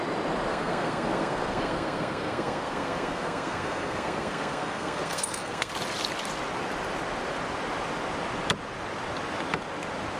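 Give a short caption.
Steady, even rushing noise of the outdoors on the river.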